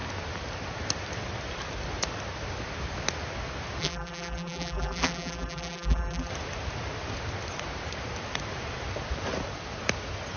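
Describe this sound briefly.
Open wood fire crackling with scattered sharp snaps, along with knocks of split firewood being picked up and laid onto the fire.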